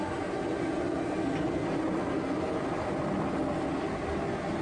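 Expedition Everest roller coaster train moving along the track through the station, a steady rumble with a low hum.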